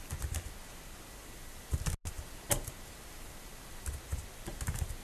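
Computer keyboard keystrokes typed slowly and unevenly, single clicks with short pauses between them. There is a brief dropout in the audio about one and a half seconds in.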